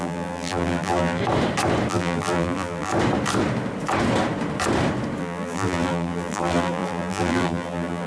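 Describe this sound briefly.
Chef's knife chopping a red onion on a plastic cutting board: quick, irregular knocks of the blade on the board, coming in runs.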